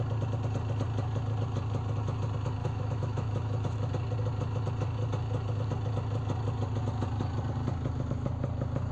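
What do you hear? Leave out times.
Honda NSR two-stroke motorcycle engine idling steadily, a fast even beat that holds the same pace throughout.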